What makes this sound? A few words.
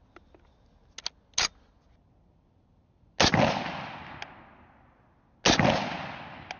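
rifle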